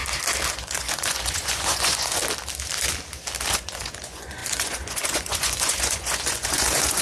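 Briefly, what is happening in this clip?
Small plastic bags crinkling and rustling as they are handled.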